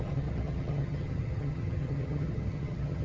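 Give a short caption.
Steady low machine hum with rushing air as compressed air is driven through a dryer vent duct, blowing lint out of the wall vent hood.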